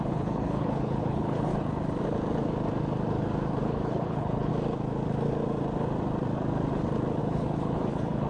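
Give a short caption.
Dirt bike engine heard from the rider's helmet, revving up and down over and over as the bike climbs a steep, rocky trail.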